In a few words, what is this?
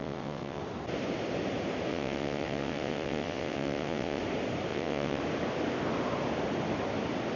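river rapids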